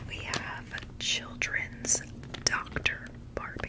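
A woman whispering close to the microphone, with a few soft clicks and crinkles from a plastic toy bag being handled.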